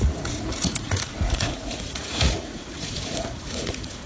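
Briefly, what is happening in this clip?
Plastic masking being handled: crinkling and rustling.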